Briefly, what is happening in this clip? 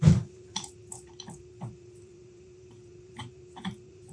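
Metal clicks and knocks from an adjustable wrench being picked up and fitted onto the screw of a fractal vise.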